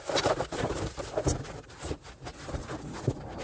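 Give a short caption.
Upholstered foam sofa cushions being lifted and moved around on the seat base: fabric rustling and soft bumps.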